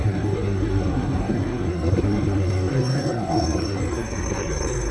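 Scania K250UB city bus with a Scania OC09 engine, heard from inside the cabin while driving: a steady low engine drone under road rumble that eases off a little in the second half. Faint high-pitched whines come and go over the rumble.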